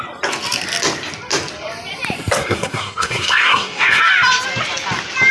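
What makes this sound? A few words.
children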